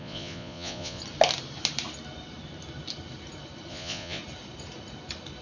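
Tempering in hot oil in an aluminium kadhai as cumin seeds, dried red chillies and a bay leaf are dropped in. It is faint, with scattered small crackles and ticks; the loudest come about a second and a half to one and a half seconds in.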